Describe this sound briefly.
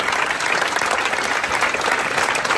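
Theatre audience applauding, steady dense clapping from a large crowd in the auditorium.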